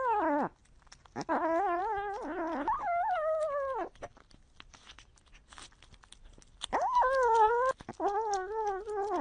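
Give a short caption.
Orange kitten eating wet food from a metal bowl beside a close microphone, making a high, wavering whining hum in three long stretches as it eats, with small wet clicks of chewing and licking in between.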